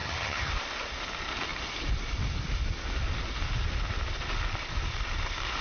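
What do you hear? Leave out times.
Wind buffeting the camera microphone while skiing downhill, with the hiss of skis sliding over packed snow.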